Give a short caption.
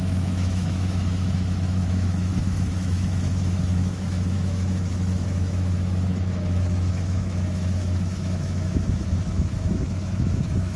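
Rice combine harvester's engine running steadily under load while cutting the crop, a constant low hum.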